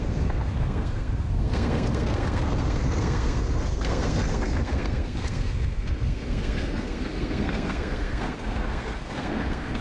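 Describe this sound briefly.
Wind buffeting the microphone and mountain-bike tyres rolling over a trail at speed.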